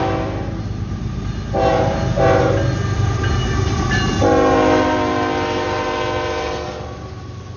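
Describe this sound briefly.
Canadian National freight locomotive's air horn sounding a chord in the grade-crossing pattern: long, long, short, long.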